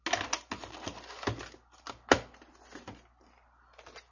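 Plastic clicks and rattles of a VHS cassette and its hard plastic clamshell case being handled, with one sharper click a little over two seconds in.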